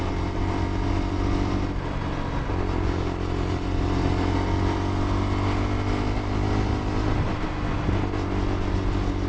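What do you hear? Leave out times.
A 125 cc motorcycle engine running under way, its pitch climbing and dropping back several times as the rider accelerates and eases off, over steady wind noise on the microphone.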